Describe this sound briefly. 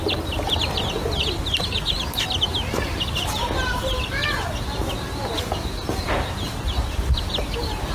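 Ducklings peeping without a break, a chorus of rapid high peeps.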